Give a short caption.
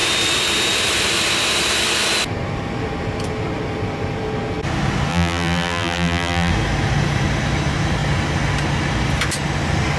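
Airliner turbofan engine spooling up during start: a steady rush of air with whines that rise slowly in pitch.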